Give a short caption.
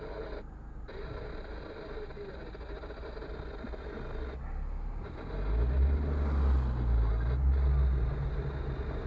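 Car engine heard from inside the cabin while creeping in slow traffic.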